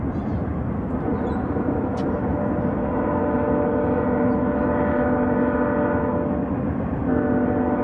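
Distant freight locomotive horn sounding long held blasts across the river, a steady chord of several notes that changes about seven seconds in and breaks off near the end. A low rumble runs underneath.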